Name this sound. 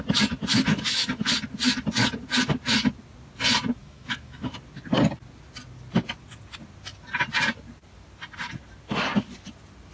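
ratchet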